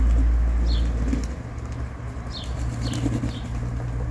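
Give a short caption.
A flock of young racing pigeons flapping their wings as birds flutter up and land around the loft, with soft cooing.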